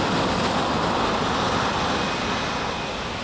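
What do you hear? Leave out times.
Airbus jet engines at full takeoff thrust.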